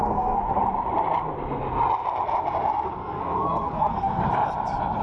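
Steady roar of jet engines from fighter jets flying in the distance.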